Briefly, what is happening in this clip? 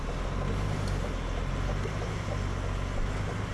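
Lorry's diesel engine running low and steady as the truck is slowly manoeuvred into a parking spot, with a few louder knocks and clunks.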